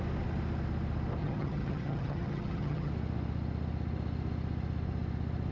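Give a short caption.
Indian Chief Vintage's air-cooled Thunder Stroke 111 V-twin running at a steady cruise on the road, with wind rushing past.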